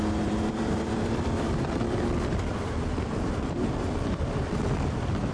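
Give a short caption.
BMW E46 M3's straight-six engine at racing speed, heard from inside the cabin. The revs climb again and again through the gears, dropping back at each upshift or lift, over steady road and wind noise.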